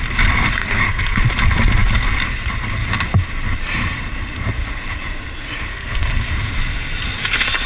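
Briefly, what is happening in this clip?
Mountain bike riding down a rocky dirt trail: tyres running over dirt and stones with a low rumble of wind on the microphone, and a few sharp knocks as the bike rattles over rocks.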